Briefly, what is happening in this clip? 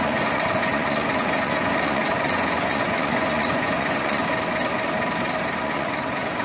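Scania K270 city bus's diesel engine idling with a steady, unchanging hum.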